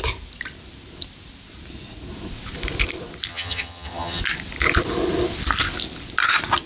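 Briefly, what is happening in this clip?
Close-miked mouth sounds of eating a spoonful of rice soaked in spicy beef-rib soup: wet chewing and slurping with sharp clicks.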